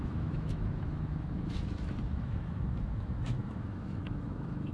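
Wind buffeting the microphone outdoors: a loud, uneven low rumble, with a few faint clicks.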